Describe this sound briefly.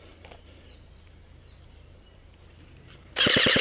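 G&G CM16 Raider DST airsoft electric rifle firing full-auto.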